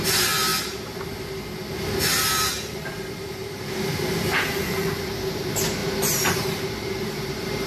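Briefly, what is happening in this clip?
Automatic wood pallet nailing machine at work: a steady machine hum.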